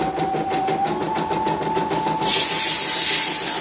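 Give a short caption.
CNY computerized embroidery machine stitching a test design, its motor tone stepping up and down in pitch as the speed changes.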